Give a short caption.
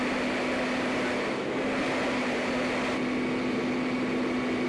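Altec utility bucket truck's engine running steadily, a loud constant hum with a steady mechanical din over it.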